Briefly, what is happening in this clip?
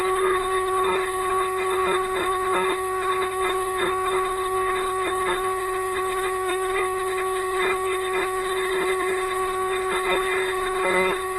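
Motor and propeller of an FPV flying wing running at steady throttle in flight: a steady whine over wind rush.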